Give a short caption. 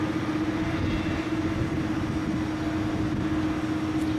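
Heavy diesel machinery working a gravel carrier's unloading, the ship's grab crane and a wheel loader.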